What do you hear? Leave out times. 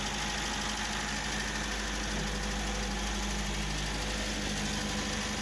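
MGB GT's 1.8-litre B-series four-cylinder engine idling cold, with a tapping noise from the engine.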